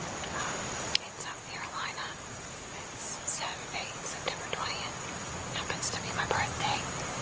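A woman whispering close to the microphone, with a faint steady high-pitched whine behind her.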